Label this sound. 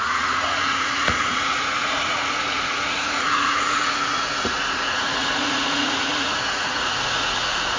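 hair dryer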